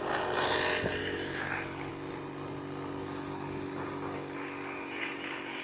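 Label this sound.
hair clippers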